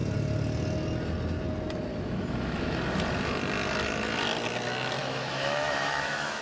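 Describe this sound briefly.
Road traffic.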